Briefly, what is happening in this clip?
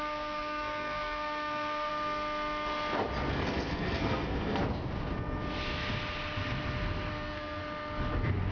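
Old metro car standing at the platform with a steady electrical hum of several pitches.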